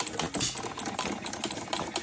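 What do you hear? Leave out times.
Scale-model Jacobson hit-and-miss gas engine running: a fast, steady clatter of small ticks from its valve gear and moving parts.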